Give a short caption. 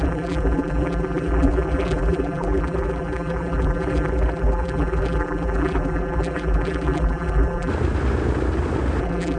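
The twin Pratt & Whitney R-1830 Twin Wasp radial engines of a PBY Catalina running steadily together on the ground, their propellers turning, in an even engine run with no change in speed.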